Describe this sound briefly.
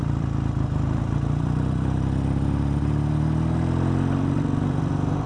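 BSA A10 Super Rocket's 650 cc parallel-twin engine pulling the bike along.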